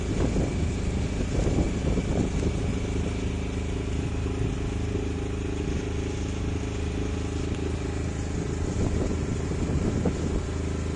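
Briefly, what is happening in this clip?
A boat's engine running at a steady speed, a low even drone with no change in pitch.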